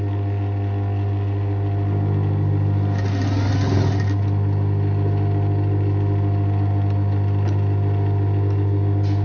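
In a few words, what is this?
sewing machine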